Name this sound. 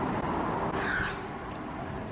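traffic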